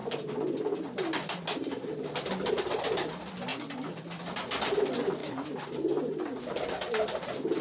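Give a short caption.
A loft full of stawak fancy pigeons cooing continuously.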